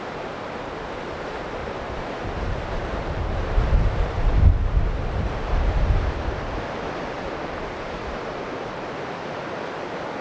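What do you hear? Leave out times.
River rushing over rapids.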